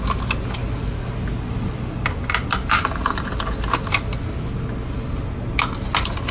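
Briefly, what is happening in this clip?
Light clicks and ticks in a few short clusters as a precision screwdriver backs small screws out of the plastic underside of a Logitech G Pro X Superlight mouse and the screws are set down.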